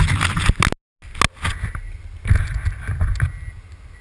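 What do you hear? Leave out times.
Skis swishing and ploughing through deep powder snow, with wind buffeting the action camera's microphone.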